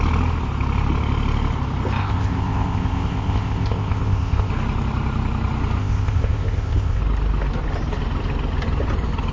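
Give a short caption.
Four-wheel-drive vehicle's engine running on an off-road track.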